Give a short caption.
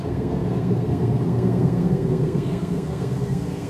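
Ottawa O-Train Confederation Line light rail car (Alstom Citadis Spirit) running at speed, heard from inside.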